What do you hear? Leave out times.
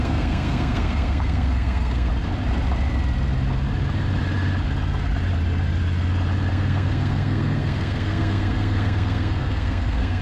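Off-road vehicle's engine running steadily while driving, its pitch stepping up and down now and then, over a wash of road noise.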